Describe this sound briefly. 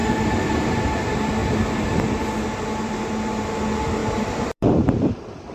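Koleje Wielkopolskie electric multiple unit moving along the platform close by, with a steady electric hum of several held tones over the running noise.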